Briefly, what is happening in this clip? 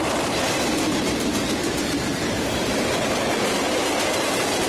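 Double-stack intermodal container train passing at track side, its steel wheels rolling loud and steady over the rails as the well cars go by.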